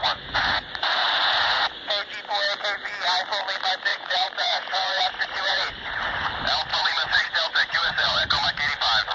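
Amateur radio operators' voices received through the AO-91 FM satellite on a Baofeng handheld's speaker, thin and narrow-sounding, with a stretch of hiss about half a second in and frequent brief dropouts as the signal flutters.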